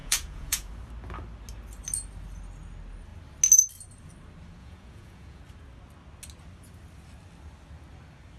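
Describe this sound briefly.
Small steel pieces clinking, knocking and scraping against a steel anvil and vise as the stainless steel pipe casing is worked off a forge-welded tool-steel billet.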